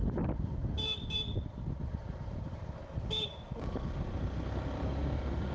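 Steady engine and wind rumble of a moving two-wheeler, with a horn tooting twice in quick succession about a second in and once more at about three and a half seconds.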